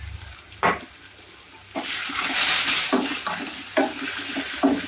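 Wooden spatula stirring chopped lettuce greens frying in mustard oil over a high flame: a sizzle starts about two seconds in, then short scraping strokes about twice a second. A single sharp knock just before a second in.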